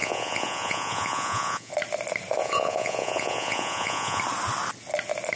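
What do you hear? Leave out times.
Soft, light glass-like clinks and ticks in a short sound loop.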